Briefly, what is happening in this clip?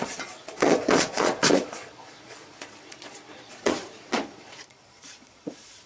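Cardboard and loose items being picked up and shifted on a garage floor.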